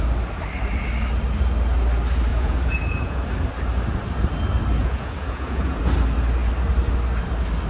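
Steady low outdoor rumble with a faint hiss, rising and falling a little, with no distinct events.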